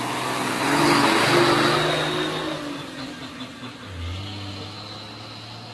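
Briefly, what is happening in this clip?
A vehicle's engine running with road noise, while another vehicle goes past.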